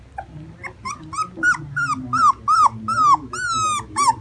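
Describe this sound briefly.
Young puppies crying.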